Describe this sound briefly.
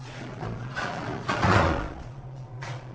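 Old wooden door being pulled open by hand, scraping and rattling.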